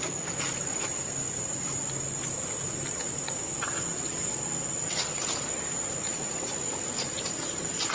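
Steady high insect drone held on one unbroken tone, with scattered light clicks and rustles that grow busier near the end.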